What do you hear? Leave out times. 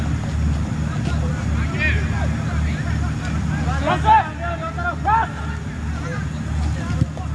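Footballers' shouted calls ringing out across the pitch during open play, short and scattered, over a steady low rumble.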